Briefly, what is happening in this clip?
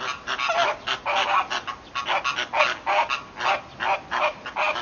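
American flamingos honking, goose-like.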